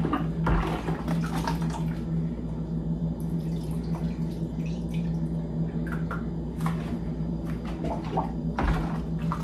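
Pineapple and cucumber juice scooped with a cup and poured through a cheesecloth into a bowl: liquid splashing and dripping, with a few short knocks scattered through, over a steady low hum.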